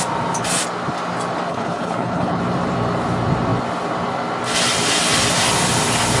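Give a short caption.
Airbrush spraying paint.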